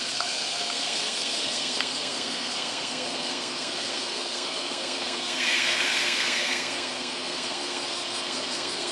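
JR West 117 series electric train pulling slowly into the platform, over a steady high hiss. A louder hiss lasts about a second, some five and a half seconds in.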